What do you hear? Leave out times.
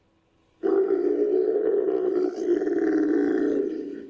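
Made-up creature call for the extinct giraffid Bramatherium, mixed from camel, moose and bull recordings. A short call comes first.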